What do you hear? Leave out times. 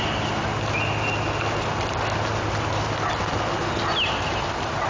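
Soft hoofbeats of a horse trotting on arena sand under a steady outdoor background hiss.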